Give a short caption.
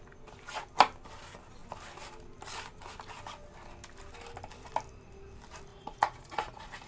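Hands working chicken leg pieces into a flour coating in a stainless steel bowl: irregular rubbing and squishing, with sharp clinks against the bowl now and then.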